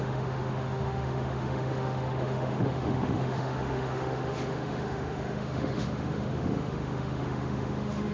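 Street traffic ambience: a steady low hum with a few faint clicks.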